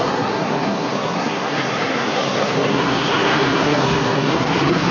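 Steady outdoor background noise, an even hiss-like rush with no animal calls, and a brief faint high hiss about four seconds in.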